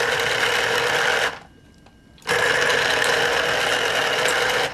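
Electric citrus juicer motor spinning its reamer under a pressed orange half. It runs steadily, stops about one and a half seconds in, starts again about a second later and runs until near the end.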